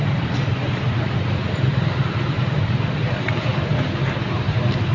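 Steady low rumble with an even hiss over it, typical of motor or traffic noise, with a few faint clicks.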